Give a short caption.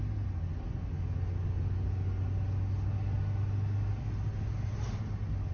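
Acura Integra GSR's four-cylinder engine under way, heard from inside the cabin.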